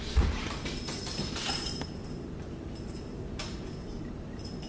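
Handling noise from a small cardboard earplug box: a sharp knock about half a second in, then rustling and a few light clicks as it is turned over and opened.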